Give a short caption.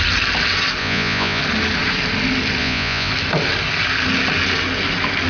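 Mixed vegetables sizzling and bubbling in a non-stick pan just after half a cup of water has gone in, stirred with a spatula that clicks and scrapes against the pan now and then.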